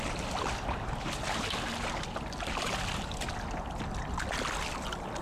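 Wind buffeting the microphone, with scattered light splashes and sloshing as a hooked largemouth bass thrashes in shallow water at the bank.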